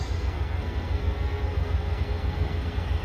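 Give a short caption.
Amtrak Cascades Talgo trainset rolling slowly into the station.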